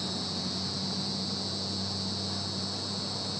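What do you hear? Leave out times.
Evening insect chorus.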